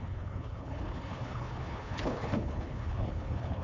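Steady low rumble of road traffic, with a short clatter of two or three sharp knocks a little past two seconds in.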